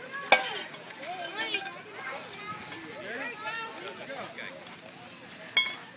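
Background chatter of children's and adults' voices around a youth ballfield, with a sharp knock about half a second in and another just before the end.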